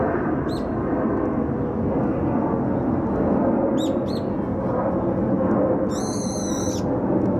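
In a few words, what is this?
airliner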